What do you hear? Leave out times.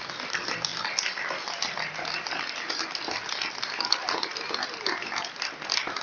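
Audience applauding: a dense, steady patter of hand claps, with some voices mixed in.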